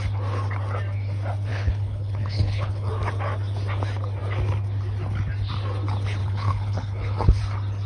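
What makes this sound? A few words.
dog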